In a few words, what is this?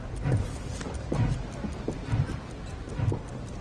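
clock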